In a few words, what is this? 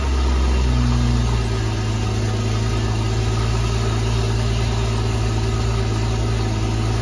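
car engine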